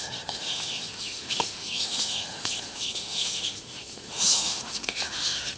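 A utensil stirring thick pancake batter in a plastic bowl: irregular scraping strokes with a few light clicks against the bowl, loudest about four and a half seconds in.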